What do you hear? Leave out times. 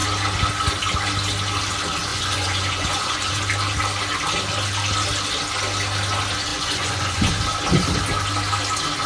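Aquarium equipment running: a steady wash of circulating water and air bubbles over a low, evenly pulsing pump hum.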